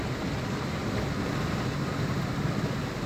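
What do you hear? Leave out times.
Steady road and tyre noise with the engine running, heard from inside a car's cabin while cruising on a highway.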